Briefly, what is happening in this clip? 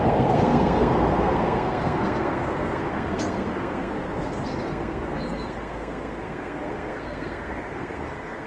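Road traffic.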